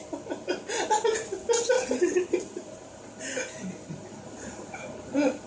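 A man laughing in a run of short chuckles during the first two and a half seconds, then quieter, with one more short burst near the end.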